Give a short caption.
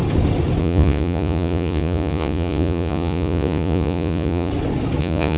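Steady low rumble and hum inside a car's cabin, with a few faint clicks as screws are worked out of an overhead flip-down monitor with a screwdriver.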